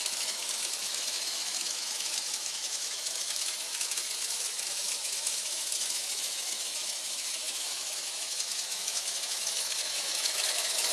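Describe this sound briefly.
Accucraft DSP&P 2-8-0 live-steam garden-scale locomotive running: rapid steam exhaust chuffs over a steady hiss.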